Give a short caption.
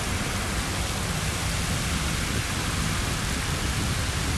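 Steady rush of fountain jets spraying and splashing into a stone basin, like heavy rain on water, over a low rumble of city traffic.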